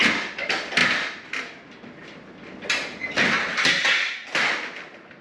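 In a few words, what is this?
impacts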